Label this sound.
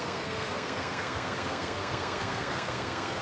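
stream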